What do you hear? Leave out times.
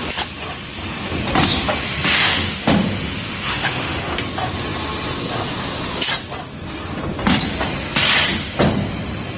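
LX76UN two-in-one plastic cup thermoforming machine with robot stacker running through its forming cycle.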